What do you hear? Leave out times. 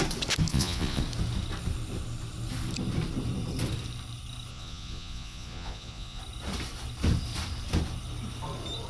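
Hydraulic elevator cab riding down one floor: a steady low hum with scattered clunks and knocks from the car and its doors.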